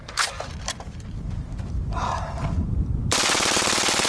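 Suppressed LaRue SUURG 5.56 mm rifle firing one fast full-auto burst of about a second near the end, with the barrel and suppressor glowing cherry red from sustained fire and losing some of their sound suppression. A few sharp clicks come first, and a low rumble builds.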